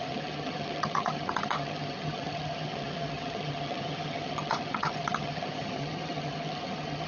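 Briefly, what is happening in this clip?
A small paintbrush tapping dots of paint onto a stretched canvas.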